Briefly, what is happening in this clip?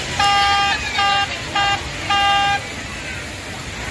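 A single-pitched horn tooting in a rhythm.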